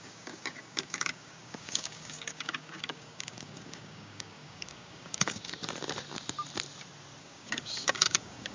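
Scattered light clicks and small knocks, in short clusters, from a screwdriver and hands working the plastic tab and arm of a Mini convertible top's track lock mechanism.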